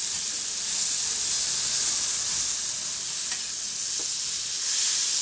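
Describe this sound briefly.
Noodles, cabbage, potato and meat frying on a hot iron griddle: a steady sizzle, with now and then the click and scrape of metal spatulas as they toss the food.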